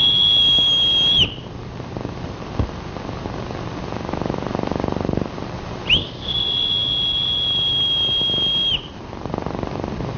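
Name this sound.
whistle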